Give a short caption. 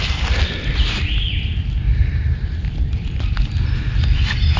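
Footsteps and rustling in dry leaf litter and brush, with scattered crunches and handling noises as a downed wild turkey is reached and moved, over a steady low rumble.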